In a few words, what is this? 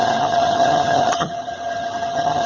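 power tool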